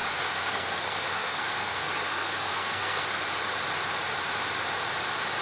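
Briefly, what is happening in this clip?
Water pouring over a stepped stone dam spillway into the pool below, a loud, steady rush that starts suddenly.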